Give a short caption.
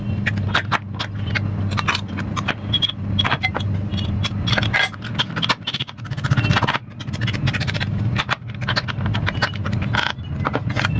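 Metal pestle pounding and grinding in a metal mortar, an irregular series of metallic clinks and scrapes as roasted garlic, chillies and tomatoes are mashed.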